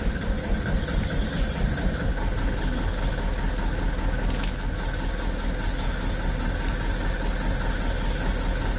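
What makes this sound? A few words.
engine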